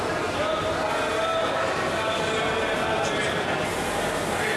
Athinas, Athina, Grèce - Municipal central market